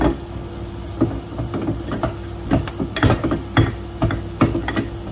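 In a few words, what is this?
cookware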